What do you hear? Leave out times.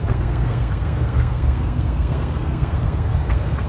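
Aboard a Monterey 335 Sport Yacht in heavy seas and 40 mph winds: a steady low rumble with loud rushing wind and water noise over it.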